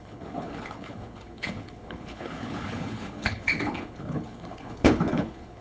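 Handling noise of a small yellow plastic toy basket being turned over: scattered light plastic clicks and knocks with a soft rustle, and one sharper, louder knock about two-thirds of the way through.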